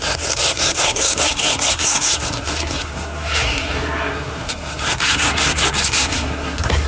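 Serrated knife sawing through bull shark meat along the cartilage backbone: a rapid series of rasping back-and-forth strokes, said to sound like grinding through sandpaper, over a steady low hum. A single sharp click comes near the end.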